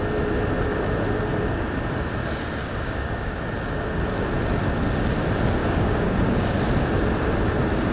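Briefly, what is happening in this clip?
Hot air rework gun blowing steadily on a phenolic resin-bonded PCB close to the microphone: a continuous rush of air with a faint fan whine.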